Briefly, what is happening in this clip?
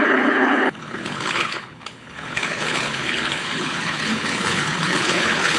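Whirring electric motor and gears of a radio-controlled Grave Digger monster truck driving across a wooden floor.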